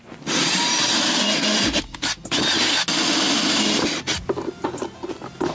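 Cordless drill boring holes through the plastic wall of a hard case. It runs for about a second and a half, stops, then runs twice more, briefly and then for about a second; light clicks and knocks follow near the end.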